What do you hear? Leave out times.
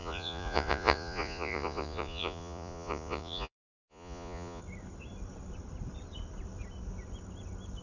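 Outdoor ambience of birds chirping and calling over a low steady rumble.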